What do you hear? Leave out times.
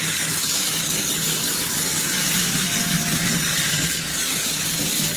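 Gashapon Mini Motor Train toy running around its plastic track at its high-speed setting: a steady, loud mechanical whir from its tiny 3 V motor, driven from a single 1.5 V cell through a step-up circuit.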